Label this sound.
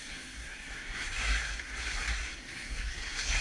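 skis on snow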